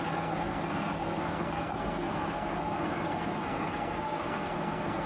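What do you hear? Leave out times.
Automatic welded roll-mesh wire welding machine running: a steady mechanical hum with a constant low drone underneath.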